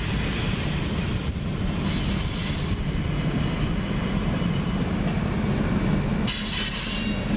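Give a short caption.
Passenger cars of a train rolling past at speed, with rumbling wheels, rail joints clacking and a thin high squeal from the wheels. After a sudden cut, the lead F-unit diesel locomotive of the approaching train sounds a long horn blast.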